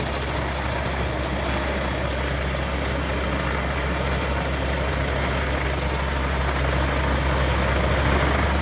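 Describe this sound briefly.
Mecalac tracked excavator's diesel engine running as the machine drives on rubber tracks toward the listener. It starts distant and steady.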